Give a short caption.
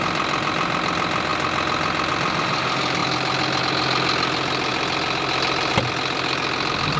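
John Deere 7920 tractor's six-cylinder diesel engine idling at a steady pitch.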